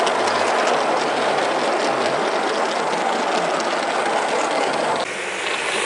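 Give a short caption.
Gauge 1 model train coaches rolling past on garden track with a steady rattling run of wheels on rail.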